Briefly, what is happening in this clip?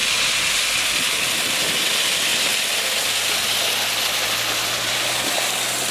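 Tipper truck with its bed raised, engine running and gravel chips pouring off the back in a steady rushing hiss.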